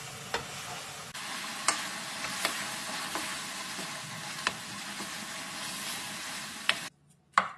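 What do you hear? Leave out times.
Kimchi frying in a pan.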